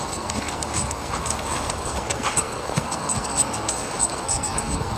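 Hoofbeats of a Percheron-Paint gelding trotting under a rider on a soft dirt arena: a loose series of short thuds and clicks.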